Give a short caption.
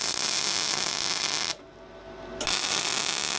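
Electric arc welding.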